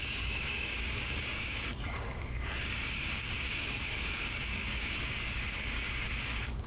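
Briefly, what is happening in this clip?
A puff on an Aspire Nautilus X mouth-to-lung vape tank running at seventeen watts: breath drawn through the tank and vapour blown out.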